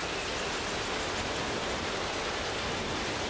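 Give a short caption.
Steady rain, an even hiss.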